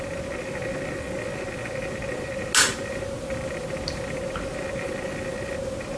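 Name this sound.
room hum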